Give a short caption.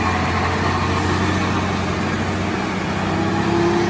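Loaded multi-axle lorry's diesel engine working hard on a dusty hill road, its note rising and falling as it pulls.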